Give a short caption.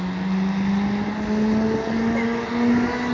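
Euro rod hatchback race car running at steady revs. Its note rises a little.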